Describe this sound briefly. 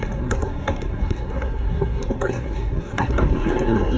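Scattered light clicks and taps of hard plastic parts being handled, as a rocker's plastic rail is pushed into its plastic frame.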